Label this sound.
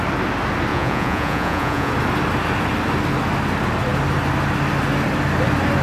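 traffic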